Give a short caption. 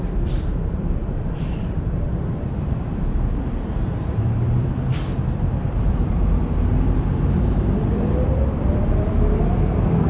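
Downtown street traffic: a steady low rumble of passing cars and trucks.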